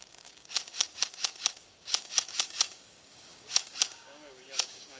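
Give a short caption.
G36-style airsoft electric rifle firing.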